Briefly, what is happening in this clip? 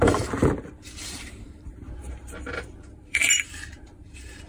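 Scattered clinks, taps and knocks of metal parts and tools being handled on a workbench during reassembly of an electric polisher's armature and housing, over a faint steady hum.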